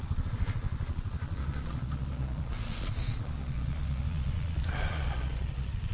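Honda CB500X parallel-twin motorcycle engine running steadily at low revs, without revving.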